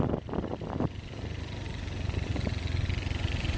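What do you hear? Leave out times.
Motorcycle engine running steadily while riding a dirt track.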